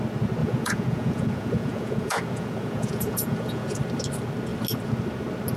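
Light clicks and taps of small parts being handled inside an opened Samsung Galaxy Note Pro 12.2 tablet, with the sharpest click a little over two seconds in and another near five seconds, over a low steady hum.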